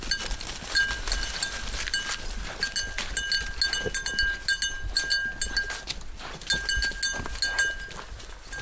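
A small bell on a goat's collar jingling in quick, irregular strikes as the goat trots along, each strike ringing on the same bright tone.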